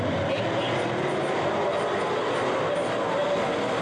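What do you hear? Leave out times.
A field of USRA Modified dirt-track race cars running at speed, their V8 engines blending into one steady, loud sound.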